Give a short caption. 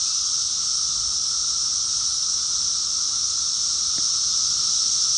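Dense chorus of Brood X periodical cicadas, the males calling all together at peak emergence.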